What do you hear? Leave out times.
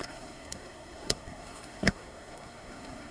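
Scattered small clicks and taps of hands handling the metal tape-transport mechanism of an opened cassette deck during a belt replacement.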